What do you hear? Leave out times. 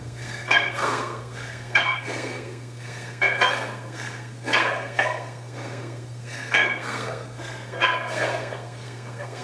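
Iron weight plates on a plate-loaded dumbbell clanking and rattling against each other with each swing.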